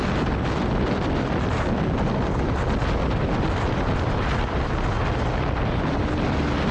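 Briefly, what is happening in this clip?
Steady loud wind rush buffeting the microphone of a camera on a motorcycle riding at speed, covering the bike's own engine.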